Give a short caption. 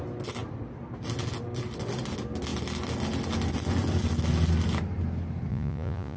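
Stick electrode arc welding on steel: the arc crackles and sizzles steadily.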